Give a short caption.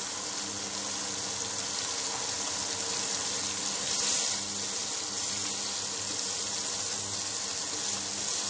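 Butter melting and sizzling in a hot nonstick pan.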